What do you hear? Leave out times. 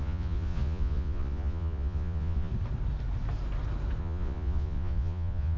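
Dacia Duster driving along a rough green lane: a steady low rumble of engine and tyres, with wind buffeting the camera microphone and a few knocks from the lane surface or the vehicle.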